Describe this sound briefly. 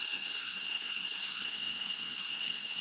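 Jet engines of a parked F-15 idling: a steady high-pitched whine with several tones over a continuous hiss.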